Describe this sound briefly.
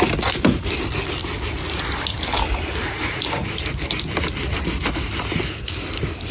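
Soapy water dripping and trickling from a soaked microfiber towel as it is lifted from a wash bucket and wiped over a truck's door, with scattered small crackles and splashes.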